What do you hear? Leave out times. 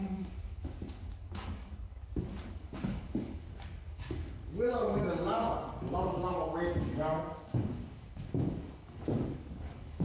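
Footsteps and knocks from handling equipment while walking, with indistinct voices and a steady low hum underneath.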